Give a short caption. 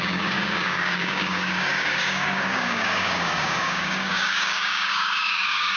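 Car engine revving hard, its pitch rising and falling, while the tyres squeal as the car drifts sideways through a corner.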